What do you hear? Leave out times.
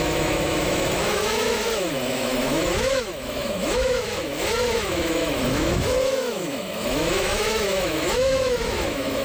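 FPV racing quadcopter's brushless motors and propellers whining, their pitch rising and falling over and over with the throttle, picked up by the camera on board the drone.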